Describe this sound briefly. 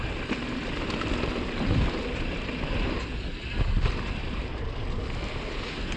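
Mountain bike riding down a leaf-covered dirt singletrack, tyres rolling over dirt and leaves, with wind rushing over the rider-mounted camera's microphone.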